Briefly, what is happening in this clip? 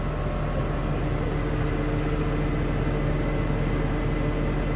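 Truck-mounted crane's diesel engine running steadily under hydraulic load while hoisting an overturned tractor-truck: a low hum with a steady whine over it.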